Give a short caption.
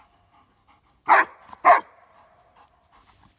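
Doberman and Dogo Argentino dogs barking and growling as they play-fight. Short, loud barks come at irregular intervals.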